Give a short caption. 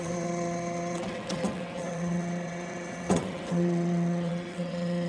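Hydraulic metal-chip briquetting press running: a steady machine hum whose tone shifts in steps as the press works through its cycle, with about four sharp knocks as briquettes are pressed and pushed out.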